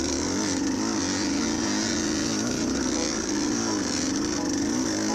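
Enduro dirt bike engine running under the rider, its pitch rising and falling continuously as the throttle is worked on a dirt trail.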